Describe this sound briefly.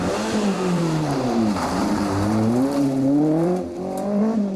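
Rally car engines revving hard on a special stage, the pitch climbing and dropping again and again through gear changes and lifts as the cars drive off.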